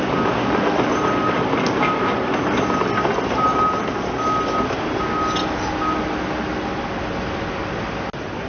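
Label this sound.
reversing alarm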